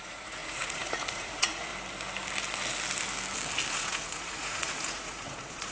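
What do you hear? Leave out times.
Boneless chicken thigh pieces sizzling as they sear in butter and coconut oil in a wok, browning to a golden colour. There are scattered sharp pops and clicks as the pieces are turned with tongs.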